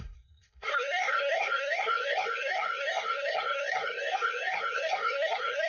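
Fire alarm system speaker sounding a tornado alert tone: a loud, repeating rising sweep, about three sweeps a second. It starts about a second in, once the blue emergency push button has been pressed, and cuts off at the end.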